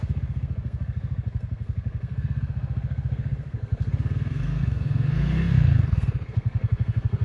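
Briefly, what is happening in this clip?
Adventure motorcycle engine running at low speed over a rocky trail, with a few knocks.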